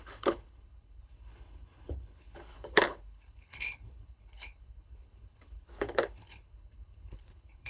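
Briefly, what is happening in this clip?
Plastic Lego minifigures being set down one by one into the compartments of a white moulded tray.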